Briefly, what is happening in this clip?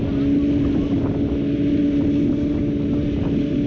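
Motorcycle engine revving hard.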